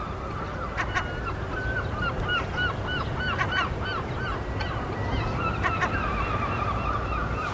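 A bird honking repeatedly: a run of short calls, two or three a second, lasting about five seconds, over a low steady rumble.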